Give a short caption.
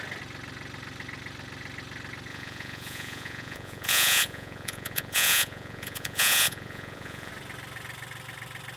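Kubota tractor's diesel engine idling steadily.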